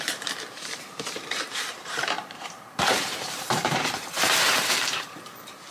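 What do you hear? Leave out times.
Packaging being handled and unwrapped by hand: crinkling, rustling and tearing in several spells.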